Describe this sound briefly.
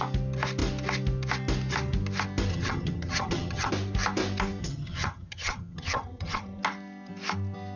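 Cleaver chopping quickly through potato on a wooden cutting board, cutting it into thin matchsticks.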